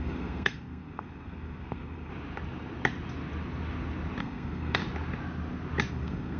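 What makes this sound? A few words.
clicks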